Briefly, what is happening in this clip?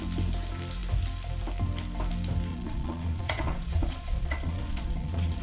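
Sliced shallots and garlic sizzling in hot oil in a wok, with a spatula stirring and scraping against the pan now and then.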